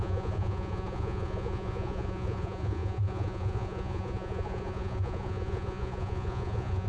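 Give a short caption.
A motor running steadily with a strong low hum, started just before.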